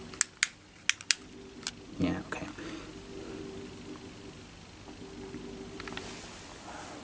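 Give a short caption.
Sharp metallic clicks and knocks of a wooden sliding door's latch and pull being handled.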